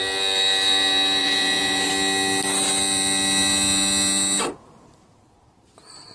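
Small electric motor spinning up with a brief rise in pitch, running with a steady hum for about five seconds, then stopping abruptly; a much fainter short burst follows near the end.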